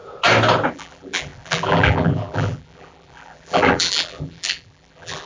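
A series of irregular knocks and clatters, like things being handled and set down, dying away near the end.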